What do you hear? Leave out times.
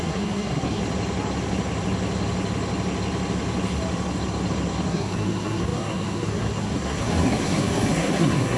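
Caterpillar C13 ACERT diesel engine of a NABI 40-SFW transit bus, heard from inside at the back, running steadily.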